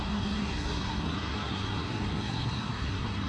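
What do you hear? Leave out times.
Diesel engines of farm machinery running.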